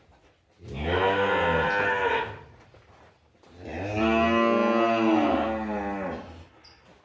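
Calf bawling twice, two long calls that each rise and then fall in pitch, while it is held for deworming.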